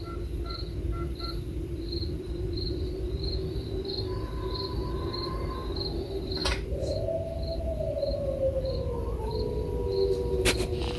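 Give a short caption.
Pet water fountain running quietly, with a low steady hum under a faint hiss.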